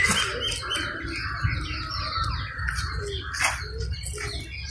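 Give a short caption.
Outdoor bird chorus: many birds chirping and calling in quick, overlapping phrases over a steady low rumble.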